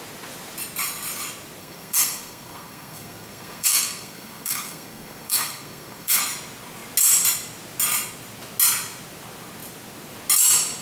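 A series of light, sharp clicks and taps, about a dozen, falling into an even pace of a little more than one a second through the middle before turning irregular, with a quiet room between them.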